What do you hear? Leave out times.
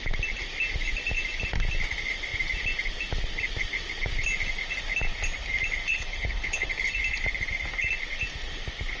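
A steady, pulsing high-pitched chorus of calling animals, insect-like, over the rush of a mountain stream, with scattered knocks and bumps throughout.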